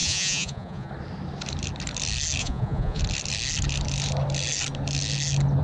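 Fishing reel being cranked in short bursts about once a second, a whirring, ratcheting gear noise as line is retrieved. A low steady hum runs underneath and grows louder about halfway through.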